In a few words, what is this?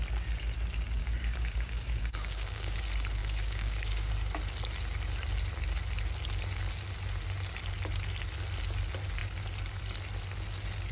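deep frying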